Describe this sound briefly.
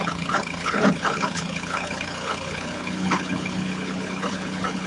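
Small single-cylinder engine of a drum wood chipper, running on wood gas, holding a steady speed while its drum cracks and splinters branches fed into the chute. Sharp cracks come throughout.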